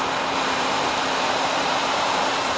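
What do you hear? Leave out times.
Steady rushing hiss of static on an analog FPV video link's recorded audio.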